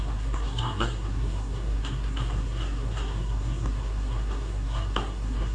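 Computer keyboard typing: irregular key clicks, a few a second, over a steady low hum.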